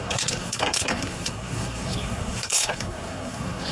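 Hand tools clicking and knocking against the seized rear lower control arm bolt of a 1997 Honda Civic, about seven short sharp clicks in the first three seconds, over a steady low background hum.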